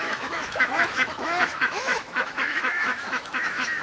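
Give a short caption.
Several drakes quacking loudly and obnoxiously, short calls one after another almost without a break.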